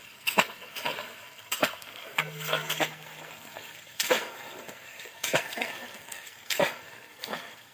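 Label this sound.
water splash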